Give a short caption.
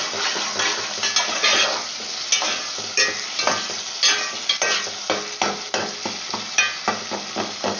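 Chopped tomatoes sizzling in hot oil with browned onion and garlic in a metal pot while a metal spoon stirs, scraping and knocking against the pot.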